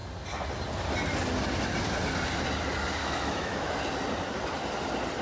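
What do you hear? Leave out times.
A Metra commuter train's bi-level cars roll past with a steady high squeal.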